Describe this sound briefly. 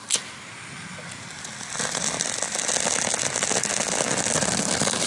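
Small campfire of dry birch twigs catching light and crackling.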